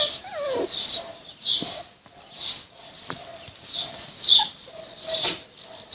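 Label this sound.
puppy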